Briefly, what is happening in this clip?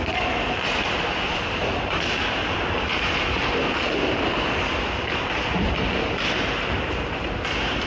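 Ice hockey play on a rink: sticks clacking on the puck and ice and skate blades scraping, as irregular sharp knocks over a steady hiss, with a few short shouts from players.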